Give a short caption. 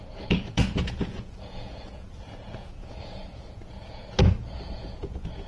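Hands working and shaping a ball of bread dough on a floured worktop: soft rubbing and patting, with a few short thumps against the counter.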